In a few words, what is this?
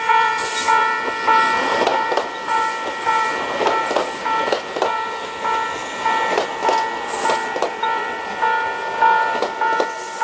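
crossing bell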